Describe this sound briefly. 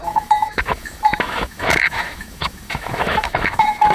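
Goats in a herd.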